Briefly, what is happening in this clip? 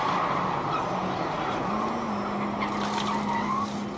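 Road and tyre noise inside a car cruising on a highway, with a steady low engine hum.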